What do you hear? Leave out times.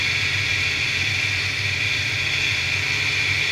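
Snowmobile running at a steady cruising speed, heard from the rider's seat: a constant engine drone under a strong, even high hiss.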